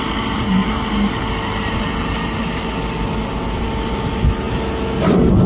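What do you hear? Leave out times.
Steady hum of a straw baling press's machinery running, with several constant tones.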